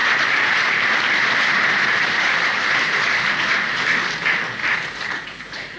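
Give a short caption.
Audience applauding.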